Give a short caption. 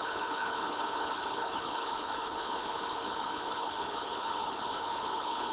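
Electric pressure washer's motor and pump running steadily with a whine while water sprays from the open, tipless wand into a plastic bucket at zero pressure, for a flow-rate test.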